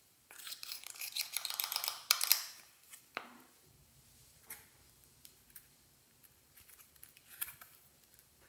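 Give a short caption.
Makeup eyeshadow palettes being handled and opened.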